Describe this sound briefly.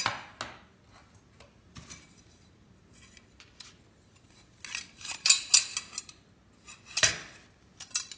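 Metal chassis frame rails of a Tamiya CR-01 RC crawler kit clinking and scraping against each other and being set down on a tabletop, in several irregular clusters.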